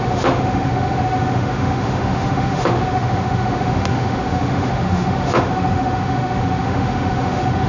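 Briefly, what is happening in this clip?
A knife chopping through a potato onto a wooden cutting board.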